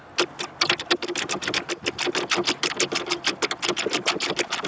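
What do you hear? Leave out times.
Socket ratchet clicking rapidly as it turns the nut on a suspension ball joint.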